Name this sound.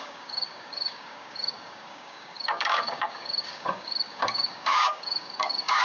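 cricket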